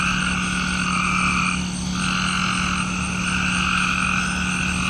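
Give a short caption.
A dense night chorus of spring peepers, with calls overlapping and coming and going in waves. A steady high cricket trill and a steady low hum run underneath.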